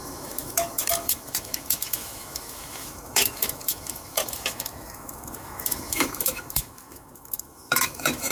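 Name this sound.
cooking pot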